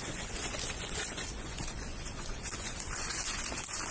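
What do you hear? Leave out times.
Plastic bag crinkling and rustling on and off as it is handled and shaken out, with a few sharp clicks.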